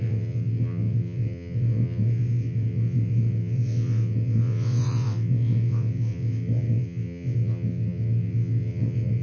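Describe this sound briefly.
A steady low hum without a break.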